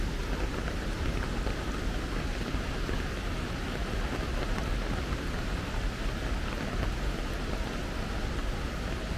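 Steady heavy rain falling, with a constant low rumble underneath.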